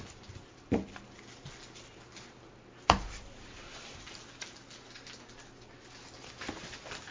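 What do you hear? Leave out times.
Trading cards and plastic card holders being handled on a table.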